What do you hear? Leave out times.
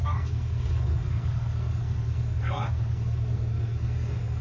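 Car engine heard from inside the cabin: a steady drone while cruising.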